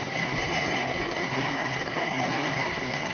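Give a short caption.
Fedders A6X06F2A 6,000 BTU window air conditioner running with its compressor and high-speed fan on: a steady blowing hum with a thin, steady high whine. The whine is the fan motor, which still howls a little even after being oiled.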